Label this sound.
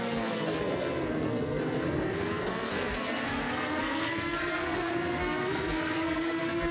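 motorcycle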